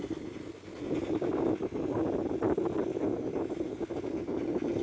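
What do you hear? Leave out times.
A 6610 tractor's diesel engine working in a muddy paddy, heard from afar under gusty wind buffeting the microphone.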